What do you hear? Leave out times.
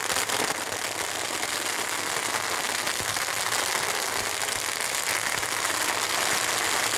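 Strings of firecrackers going off without a break in a dense, rapid crackle around the base of the royal boat as the pyre is lit.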